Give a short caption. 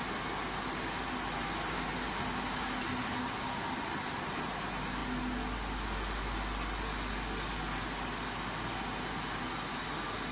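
Steady machinery noise of a running waste-oil vacuum distillation plant: an even mechanical hum with a high hiss over it.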